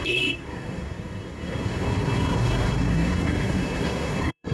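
Road traffic on a wet road: a vehicle's rumble builds and passes, with a short high tone like a horn right at the start. The sound cuts out abruptly for a moment near the end.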